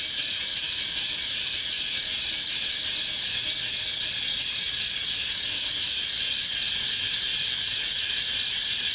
油茶園, 魚池鄉五城村 - Underbrush
Insect sounds, Underbrush, Cicada sounds
Zoom H2n MS+XY